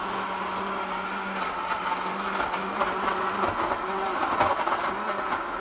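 Krups KB790 blender running at a steady pitch, its glass jar churning frozen fruit and leafy greens into a smoothie; not overly loud.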